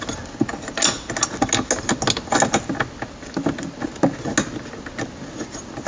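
Irregular light clicks and taps of bolts being screwed in by hand to fasten a touch-screen swivel bracket, with a few sharper clicks among them; the clicking thins out near the end.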